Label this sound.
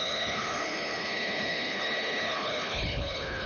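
electric planer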